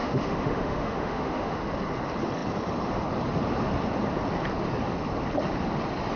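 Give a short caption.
Steady wind noise on the microphone over sea waves washing against the rocks, with a few faint clicks.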